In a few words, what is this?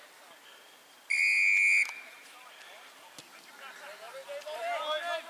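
referee whistle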